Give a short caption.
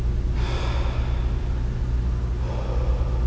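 A man breathing under the strain of holding a long plank.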